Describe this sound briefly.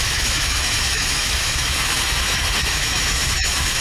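A boat running at speed: wind rushing over the microphone over a low engine rumble.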